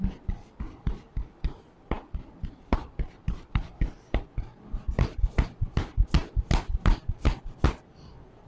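Hands tapping rhythmically on the top of a head during a head massage, about three or four strikes a second. The strikes grow much louder about four and a half seconds in and stop suddenly about seven and a half seconds in.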